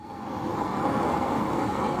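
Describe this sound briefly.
Crickets chirping in a steady, fast-pulsing high trill over a low background rumble.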